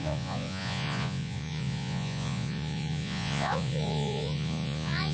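Children's voices: short gliding calls, then a held high note about three and a half seconds in, over a steady low rumble.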